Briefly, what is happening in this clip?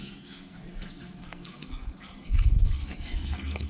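Birds singing in the swamp woods: short runs of high notes.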